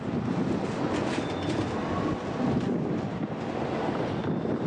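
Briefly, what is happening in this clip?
JR Kyushu 787 series electric train rolling across the yard's switches and rail joints, the wheels clacking with a few brief high-pitched squeals.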